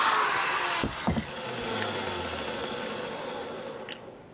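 Corded electric drill running, spinning the speedometer's drive, then cut off about a second in. A few sharp knocks follow as the drill is handled and set down, with a single click near the end.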